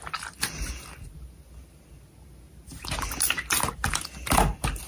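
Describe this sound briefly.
Clear slime worked by hand, squeezed, stretched and pressed, giving dense runs of wet clicks and small pops.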